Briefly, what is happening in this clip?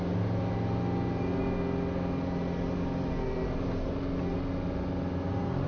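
John Deere 333G compact track loader's diesel engine running steadily while the machine works with a debris grapple.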